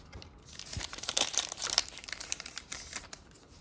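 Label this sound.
card pack wrapper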